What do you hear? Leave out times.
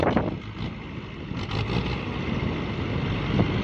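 Diesel farm tractor engine running under load.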